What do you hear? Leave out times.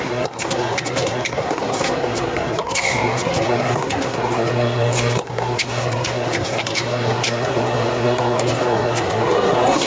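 Tennis rally on a hard court: sharp racket strikes on the ball over the steady murmur of a large stadium crowd, with a low steady hum beneath.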